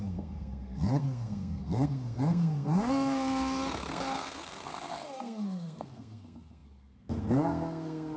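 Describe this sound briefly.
A race car's engine revving hard through quick gear changes.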